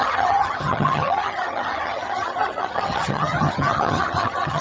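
Continuous laughter, an unbroken stretch of overlapping chuckles with no pauses.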